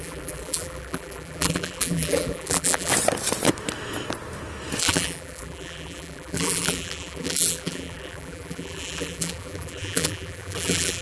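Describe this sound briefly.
Plastic Teenage Mutant Ninja Turtles action figures being handled on a desk: irregular clicks and taps of plastic parts and weapons, with quieter handling between them.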